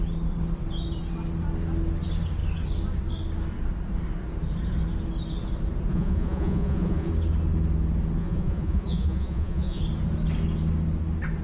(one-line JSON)
{"title": "Bells in The Walled Garden, Ledbury, Herefordshire, UK - Bells in The Walled Garden", "date": "2021-10-14 12:00:00", "description": "It is windy in the large walled garden next to the church. To the right a mother sits talking on the phone. Her baby cries. She leaves passing the mics. A plane flies over. Noon comes and the bells sound.", "latitude": "52.04", "longitude": "-2.42", "altitude": "81", "timezone": "Europe/London"}